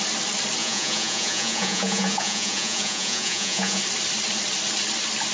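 A thin stream of running water from a tap or shower splashing onto a cat's fur in a bathtub, a steady hiss that cuts off suddenly near the end.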